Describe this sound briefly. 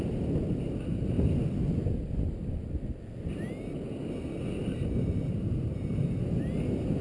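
Wind rushing over the camera microphone of a paraglider in flight.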